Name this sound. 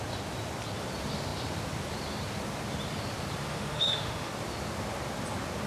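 train horn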